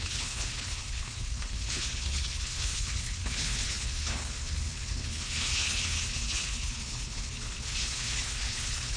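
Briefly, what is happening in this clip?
Chicken quarters sizzling on nonstick grill mats over a gas grill's burners.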